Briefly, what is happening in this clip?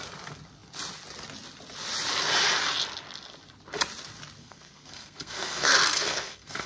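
Soapy body sponges squeezed and kneaded in a basin of sudsy water: wet squelching of foam and water.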